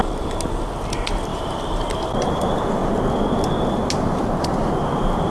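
Campfire crackling, with a few scattered sharp pops over a faint steady high tone.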